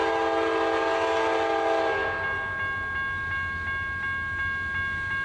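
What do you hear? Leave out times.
Diesel locomotive air horns blowing chords: first a short blast.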